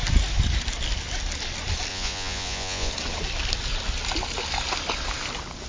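Wind rumbling on the microphone while a baitcasting reel is cranked to bring in a hooked bass, with a few faint ticks from the reel.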